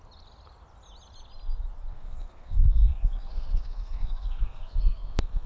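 Small birds chirping and twittering throughout, over a low, uneven rumble that comes in about two seconds in and is the loudest sound. A single sharp click near the end.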